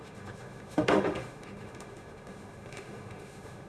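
Shoemaker's hammer knocking once against a leather seam on a cutting mat about a second in, as its edge is pushed in to open the sewn back seam. Otherwise faint room tone.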